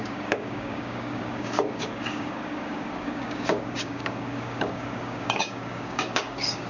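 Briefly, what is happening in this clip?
A cleaver chopping potatoes into wedges on a cutting board: sharp, irregular knocks of the blade striking the board, over a steady background hum.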